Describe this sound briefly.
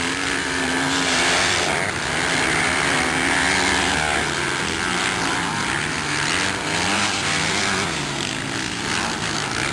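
Several motocross dirt bikes racing, their engines revving up and down as they accelerate out of turns and over jumps, the pitches of different bikes overlapping and gliding.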